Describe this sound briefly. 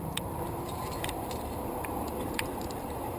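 Sharp, scattered clinks of climbing hardware on a climber's harness as he moves up a granite crack, about half a dozen over the span, one a quick double, over a steady hiss of wind on the microphone.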